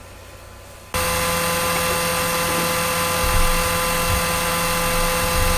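Cooling fan on a Creality CR-6 3D printer's print head running with a steady hum of several fixed tones. It starts abruptly about a second in. With the nozzle clearly off the bed, this is the fan's higher, quieter tone, before the nozzle touches and the tone drops.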